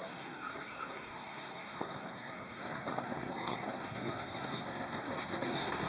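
A flock of sheep trotting across grass toward the camera: a soft patter of hooves and movement starts about two and a half seconds in and grows louder toward the end. A short, high chirp sounds just before the hooves come up.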